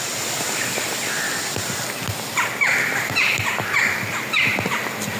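Footsteps through dry fallen leaves and sticks, with several sharp snaps of twigs underfoot, and a few short bird calls in the middle.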